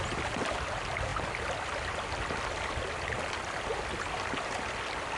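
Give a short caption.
Shallow mountain stream running over rocks, a steady rushing trickle, with a few faint clicks.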